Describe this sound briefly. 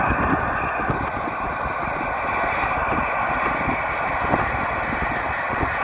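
Strong gusty wind buffeting the microphone.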